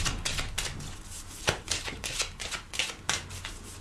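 A deck of oracle cards shuffled by hand, giving a quick, uneven run of soft, faint card clicks and slaps.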